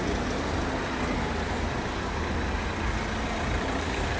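Steady road traffic noise: car engines and tyres on the street, with a constant low rumble.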